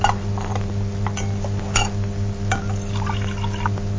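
Several light clinks of an enamel mug against metal dishes, then a brief patch of milk being poured about three seconds in, over a steady low hum.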